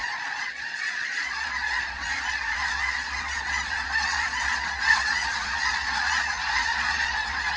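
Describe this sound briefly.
A huge flock of snow geese calling overhead, a dense, continuous din of high yelping honks.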